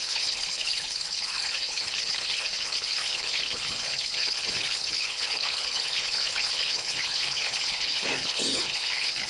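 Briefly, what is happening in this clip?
Oil sizzling steadily around whole tomatoes frying in a steel kadai.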